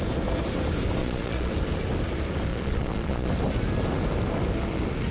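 Motorcycle running at a steady riding speed on a dirt track, with engine, tyre and wind noise.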